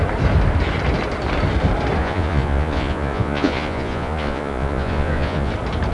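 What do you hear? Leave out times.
Hushed golf gallery while a player stands over a putt: faint crowd murmur over steady outdoor background noise with a low rumble.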